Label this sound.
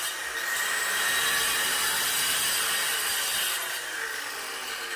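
tile cutter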